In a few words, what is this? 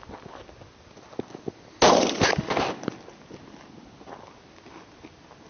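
pistol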